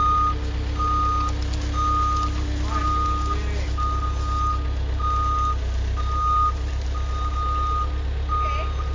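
Skid steer's reversing alarm beeping about once a second, each beep about half a second long, over the steady low rumble of its engine running.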